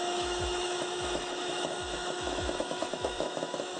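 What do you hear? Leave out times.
Electric hand mixer running steadily, its beaters whisking egg in a plate: a constant motor whine with irregular low knocks.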